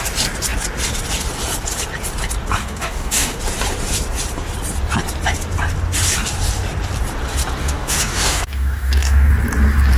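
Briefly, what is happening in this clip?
Dog running and playing in snow: scattered short crunches of its paws, with faint dog noises among them.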